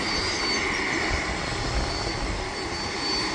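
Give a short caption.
Steady jet aircraft noise across the airport apron, with a thin high whine over it, and wind buffeting the microphone.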